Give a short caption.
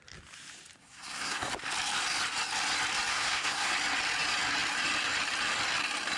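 Leningrad hand ice auger drilling into pond ice. A few faint clicks.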